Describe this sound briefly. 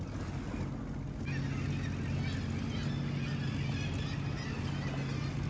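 Sea-Doo Fish Pro jet ski engine running steadily at low speed, a constant low hum.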